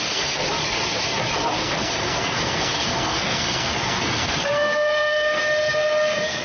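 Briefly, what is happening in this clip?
Bulleid Battle of Britain Pacific steam locomotive No. 34081 moving off with steam hissing loudly and steadily from around its cylinders.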